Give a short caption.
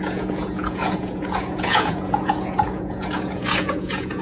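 A dog chewing and licking up bits of roasted vegetable from a tile floor: scattered wet smacks and clicks, irregular throughout, over a steady low hum.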